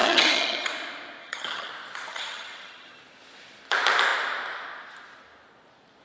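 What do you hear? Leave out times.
Table tennis rallies: the celluloid-type ball clicking off rubber-covered bats and bouncing on the table, in several quick runs of hits with short pauses between points. Each click trails off in the hall's echo.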